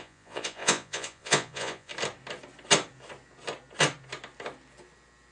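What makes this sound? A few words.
reloading die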